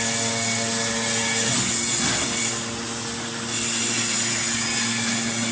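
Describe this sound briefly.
Hydraulic power unit of a metal-chip baler running with a steady hum and whine as the press ram moves.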